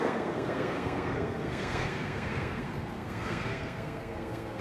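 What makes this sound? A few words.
subway train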